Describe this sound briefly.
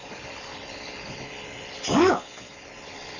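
Small handheld rotary disc sander whining at speed against the filled glove box door.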